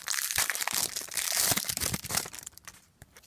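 Foil wrapper of a 2014 Panini Prizm football card pack torn open and crinkled by hand. The rustling stops about two and a half seconds in.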